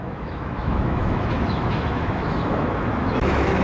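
Road traffic noise: a vehicle going by, its sound swelling over the first second and then holding steady. Near the end it gives way to a lower, steadier street rumble.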